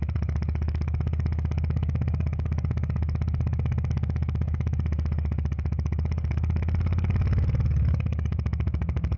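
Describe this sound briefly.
Motorcycle engine running under way, close up.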